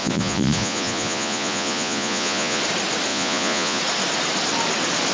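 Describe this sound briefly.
Strong wind gusting through trees, a rushing hiss that swells and eases, over a steady high-pitched trill of insects.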